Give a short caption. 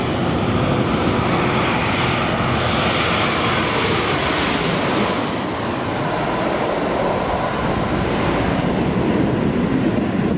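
Twin-engine jet airliner landing, passing low overhead with gear down.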